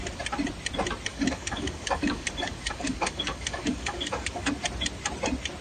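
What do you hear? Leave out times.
Antique French miniature grandfather clock ticking: faint, steady, evenly spaced ticks from its running movement.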